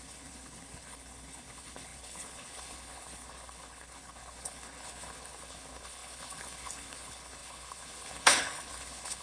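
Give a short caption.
Namak pare dough pieces deep-frying in hot oil, a steady fizzing and bubbling sizzle.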